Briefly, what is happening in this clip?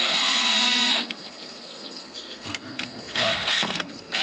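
Cordless drill driving screws into the wooden frame of a chicken door.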